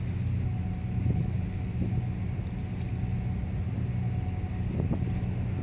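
Steady low engine drone carrying across harbour water, with a faint thin whine above it from about half a second in until near the end.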